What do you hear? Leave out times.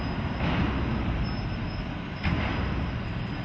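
FS E.656 electric locomotive being moved slowly by a small 214 diesel shunter: steady low engine hum with wheels rumbling and squealing on the rails.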